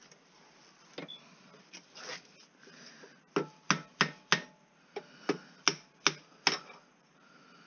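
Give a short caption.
Hammer blows on a small range hood fan motor held in a metal bench vise, knocking it apart for scrap.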